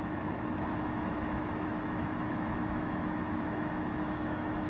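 Cleaning machine's motor running steadily: an even rushing noise with a constant hum.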